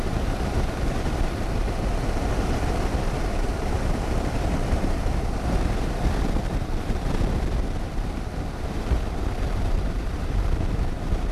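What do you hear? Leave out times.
Motorcycle riding at a steady pace on an open road: the engine's steady drone under wind rushing over the microphone.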